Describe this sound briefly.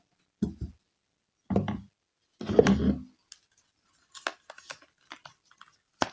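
Handling noise of a smartphone and a spring-loaded phone clamp: irregular plastic clicks and soft bumps as the phone is worked out of one holder and toward the mount of a handheld phone stabilizer.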